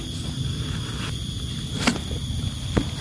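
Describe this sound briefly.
A steady low rumble under a constant high-pitched insect drone, with a few soft clicks and rustles.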